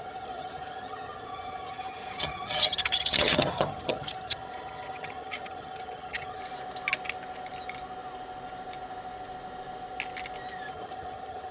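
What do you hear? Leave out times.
Twin-shaft toy shredder running empty, a steady mechanical whine from its drive with the rotors turning.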